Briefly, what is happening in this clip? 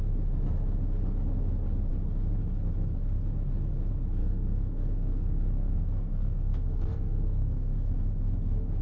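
Race car running hard on track.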